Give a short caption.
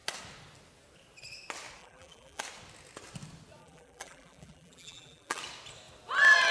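Badminton rally.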